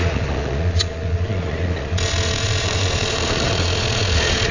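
Fuel injector on a 1996 Buick Century's 3.1L V6 being pulsed by a scan tool in an injector balance test: a sharp click about a second in, then a steady hissing buzz from about two seconds in until near the end, over a low hum. The pulse lets fuel rail pressure fall from about 40 to 35 psi, a normal drop for a flowing injector.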